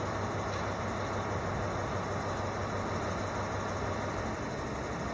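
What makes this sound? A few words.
diesel locomotive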